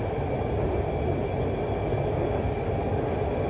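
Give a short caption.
Lahore Orange Line metro train heard from inside its car while running: a steady rumble of the wheels on the track, with a faint, steady high whine over it.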